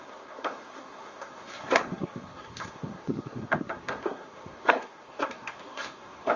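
Irregular clicks and knocks of a Chevrolet Silverado's plastic grille and its mounting clips and brackets as they are worked at by hand to release the tabs.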